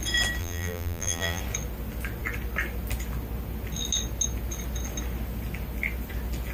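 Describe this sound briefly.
Poodle eating dry kibble from a ceramic bowl: scattered sharp clinks of kibble and teeth against the bowl, with faint chewing.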